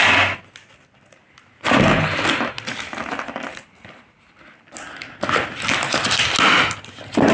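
Clear plastic wrapping crinkling and tearing as it is pulled off a small cardboard box, in three bursts with short pauses between.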